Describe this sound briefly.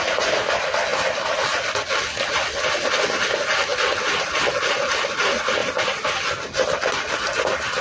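Shaving brush swirling thick soap lather over a stubbled face, a soft continuous wet brushing and scrubbing.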